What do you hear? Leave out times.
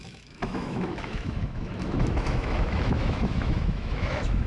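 Wind rushing over the camera's microphone during a fast mountain-bike descent, with scattered clicks and knocks from the bike.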